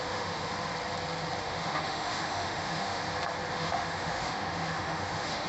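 A wooden spatula stirring diced bottle gourd curry in a pan, with a few light knocks of the spatula against the pan. Under it runs a steady mechanical hum and hiss.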